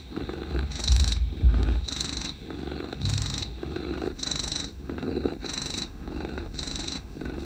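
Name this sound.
cat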